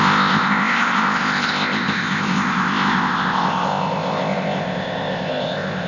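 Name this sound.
ultralight airplane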